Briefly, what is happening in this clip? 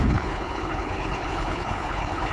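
The diesel engine of a rail maintenance vehicle runs as the vehicle moves slowly along the station tracks.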